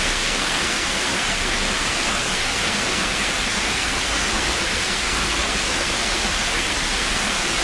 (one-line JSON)
{"title": "Secluded valley bleeping creature", "date": "2021-06-06 11:00:00", "description": "broadband masking noise from a waterfall...various bird sounds penetrate...branch falls...", "latitude": "37.93", "longitude": "127.65", "altitude": "204", "timezone": "Asia/Seoul"}